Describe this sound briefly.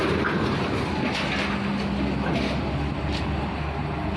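Hino diesel cargo trucks rolling off a ferry's steel ramp onto steel-grating decking, engines running with a steady rumble. A few sharp clanks come as wheels cross the ramp plates.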